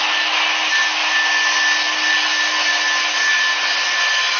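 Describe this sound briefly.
Handheld electric circular saw running and cutting along a curved line through a plywood panel: a steady motor whine over the hiss of the blade in the wood.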